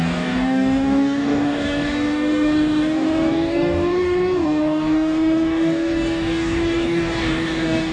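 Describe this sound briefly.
BMW S1000RR inline-four engine running at high revs, heard from onboard with wind rush.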